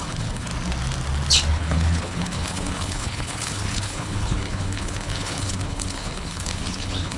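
Rum-and-brown-sugar sauce sizzling and crackling around banana halves in a steel pan as the alcohol burns off, over a low steady rumble.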